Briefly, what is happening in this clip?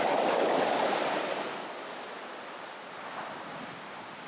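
Ocean surf.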